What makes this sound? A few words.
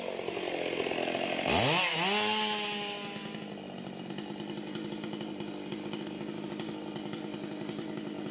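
chainsaw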